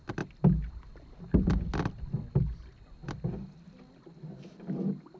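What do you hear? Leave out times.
Paddles knocking against the side of a canoe during paddling: a string of sharp wooden knocks.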